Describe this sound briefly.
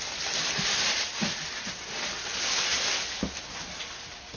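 Foam packing and cardboard being handled: rustling and scraping in several swells, with scattered light knocks.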